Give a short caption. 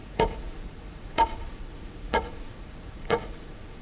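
Wooden drumsticks striking a rubber drum practice pad with full strokes.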